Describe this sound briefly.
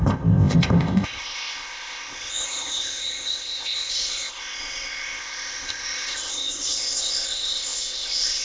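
Handheld rotary tool with a small cut-off disc whining at high speed while trimming plastic tabs. Its whine repeatedly sags and climbs back as the disc is pressed into the plastic and eased off.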